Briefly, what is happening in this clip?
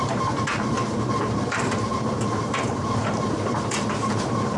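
Electrolux heat pump condenser dryer running a cycle with its top cover off.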